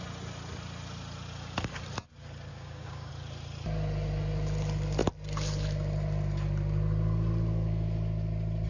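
Car engine running steadily at low speed close to the ground, its hum getting louder about three and a half seconds in, with a sharp crack about five seconds in as the tyre crushes a drink carton. The sound cuts off abruptly near the end.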